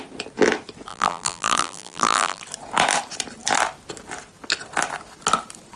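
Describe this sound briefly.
Close-up crunching and chewing of paste-coated chalk.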